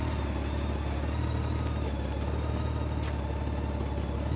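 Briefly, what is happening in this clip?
Honda Gold Wing GL1800's flat-six engine idling steadily.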